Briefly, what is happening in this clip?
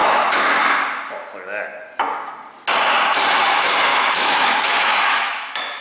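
Hammer blows on a steel driver set on a U-joint bearing cup in a driveshaft yoke, each with a metallic ring.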